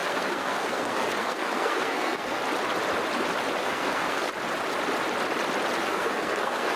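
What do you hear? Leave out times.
Shallow creek rushing and burbling over rocks, a steady water noise.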